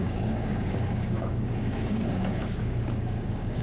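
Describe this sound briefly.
Steady room noise of an auditorium.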